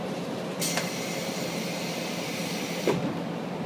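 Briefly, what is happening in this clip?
JR West 381-series Yakumo limited express standing at the platform, its onboard equipment giving a steady low hum.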